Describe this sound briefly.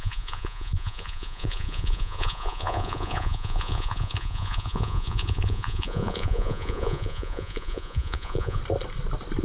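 Water gurgling and sloshing around the camera of a swimmer snorkelling along a reef edge.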